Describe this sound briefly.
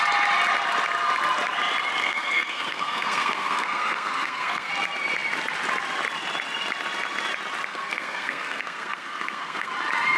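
Audience applauding and cheering an award announcement.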